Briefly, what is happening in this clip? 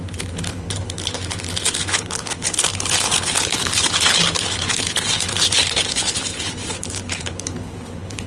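Crinkling and rustling of sticker packs and stickers being handled and sorted by hand.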